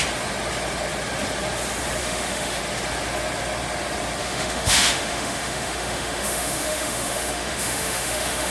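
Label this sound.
factory machinery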